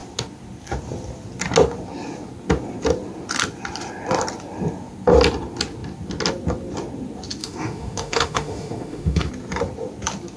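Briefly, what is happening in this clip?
Plastic Lego bricks clicking as fingers handle pieces and press them onto a model car.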